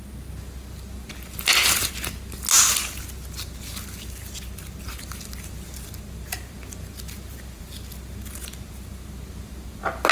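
Clear pink slime being stretched and pulled apart by hand: two short tearing sounds about one and a half and two and a half seconds in, and another near the end, with quiet in between.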